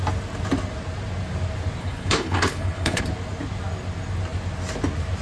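A conveyor pizza oven runs with a steady low hum. A metal pizza pan is spun and knocked about on a metal pizza peel to turn the pizza out, giving a string of sharp metal clanks and scrapes.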